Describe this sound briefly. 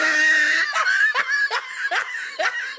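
A person laughing hard.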